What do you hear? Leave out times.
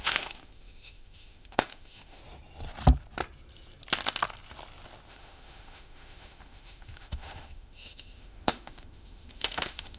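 Fingers squeezing and crumbling cornstarch and gym chalk: irregular soft crunches and crackles as the powdery crust breaks, with louder sharp snaps now and then.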